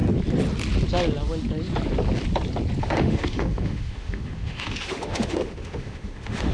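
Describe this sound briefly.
Wind rumbling on the microphone, with the rustle and frequent knocks of a wet nylon trammel net being hauled by hand into a small boat.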